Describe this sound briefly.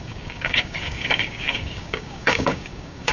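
Irregular sharp clicks and knocks, a dozen or so at uneven spacing, of bamboo and wood being handled during building work.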